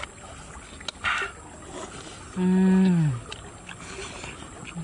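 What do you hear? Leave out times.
People eating with spoons.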